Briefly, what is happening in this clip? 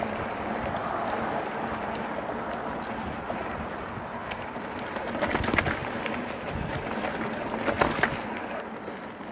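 Mountain bike rolling along a dirt singletrack: steady tyre and wind noise on the action camera.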